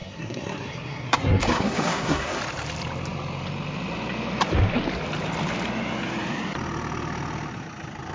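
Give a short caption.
Heavy vehicle engine running and revving throughout, rising and falling in pitch.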